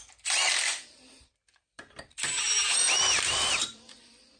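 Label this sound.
impact tool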